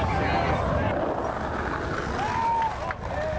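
Crowd of street protesters: many voices talking and calling out over one another, over a steady low rumble of street noise.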